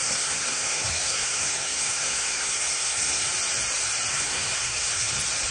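Steady faint hiss of background noise, with no distinct knocks, clicks or tones.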